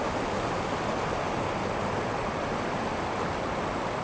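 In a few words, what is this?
creek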